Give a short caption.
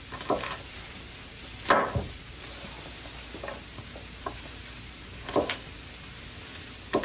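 Knife chopping carrots on a wooden cutting board: half a dozen sharp, irregular knocks.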